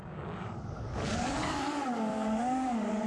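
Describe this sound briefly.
FPV racing quadcopter's brushless motors and propellers whining, heard from the onboard camera, the pitch swinging up and down constantly with the throttle. It briefly drops away a few times, as the throttle is cut.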